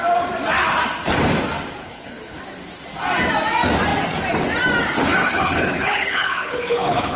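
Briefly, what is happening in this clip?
Wrestlers' bodies hitting the ring mat with heavy slams.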